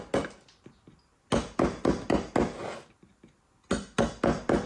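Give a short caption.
Hand carving gouge paring hard wild cherry wood.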